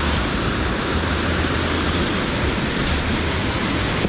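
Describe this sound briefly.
Surf breaking and washing up a sandy beach in slow, repeating swells, with wind buffeting the microphone in gusts.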